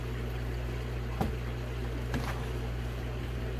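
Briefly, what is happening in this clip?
Steady rush of running water with a low pump hum, from the hose and pump used to acclimate the fish.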